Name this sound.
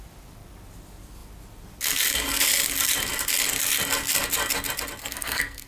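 blowtorch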